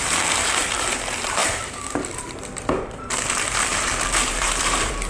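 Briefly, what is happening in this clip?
Clear plastic wrapping crinkling and crackling loudly as it is pulled off skincare bottles by hand.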